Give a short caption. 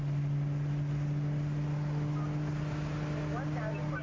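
Steady low drone of a car driving at highway speed, heard from inside the cabin.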